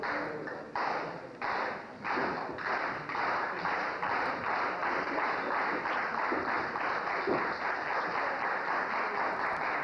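Crowd clapping in unison, about two claps a second.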